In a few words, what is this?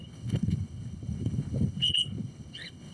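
whistle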